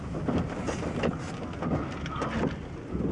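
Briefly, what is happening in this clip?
Inside a slowly moving car in the rain: a low steady engine and road rumble with irregular taps of raindrops on the body and glass.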